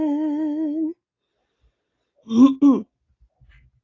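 A solo woman's voice sings a cappella, holding a long note with a steady vibrato that breaks off about half a second in. After a pause, two short voiced sounds with sliding pitch come near the middle.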